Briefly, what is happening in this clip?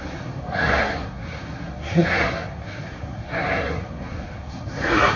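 A man breathing hard from exertion during fast dumbbell rows.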